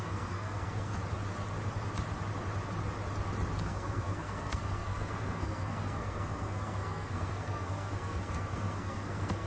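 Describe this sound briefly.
Steady low hum and hiss of background room noise, with a handful of sharp, widely spaced computer keyboard and mouse clicks as a line of code is typed.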